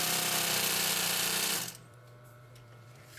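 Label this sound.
sewing machine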